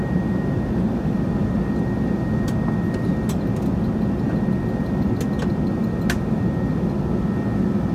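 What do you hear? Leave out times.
Steady cabin noise of an Airbus A380 in flight: a dense, even rumble of engines and airflow heard from inside the cabin.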